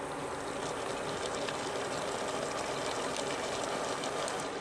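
A pot of chicken feet adobo simmering: a steady hiss with many small crackles and pops, cutting off abruptly near the end.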